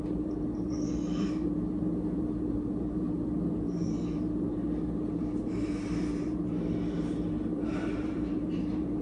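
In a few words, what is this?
room hum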